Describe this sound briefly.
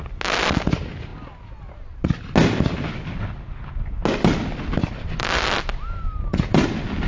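Aerial fireworks display.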